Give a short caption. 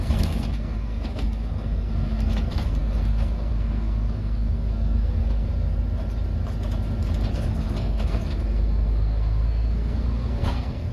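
Scania N230UD Enviro400 double-decker bus heard from inside the passenger saloon on the move: a low diesel drone that rises and falls in pitch as the bus pulls away and changes gear, with short rattles and knocks from the body and fittings.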